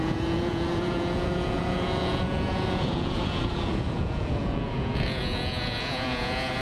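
Racing moped's small engine running hard at high revs from the rider's own machine, its pitch rising and dipping with the throttle through the bends. The note changes about four and a half seconds in, then climbs again.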